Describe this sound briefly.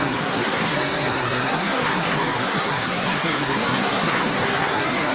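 Whitewater rapids of the Kunhar River rushing around boulders: a loud, steady rush of water.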